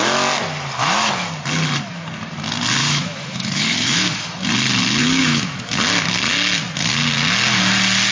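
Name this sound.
race engine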